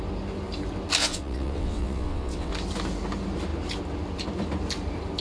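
Light clicks and rustles of dishes being handled on a plastic sheet as a glass bowl is set down, with a sharper knock about a second in. A thump near the end as a tissue is pulled from its box, all over a low steady hum.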